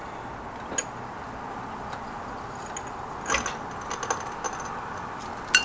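A few light metallic clicks and clinks, scattered and sharp, over faint steady background noise: a floor jack being let down under the car.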